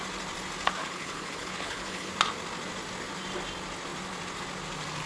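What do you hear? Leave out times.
A knife cutting tomato on a plastic chopping board, with a few sharp knocks and clatters of kitchenware.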